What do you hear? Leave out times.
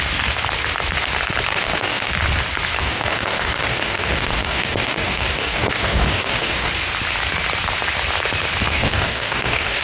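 Steady light rain falling on the surrounding vegetation.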